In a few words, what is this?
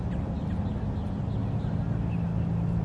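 motorboat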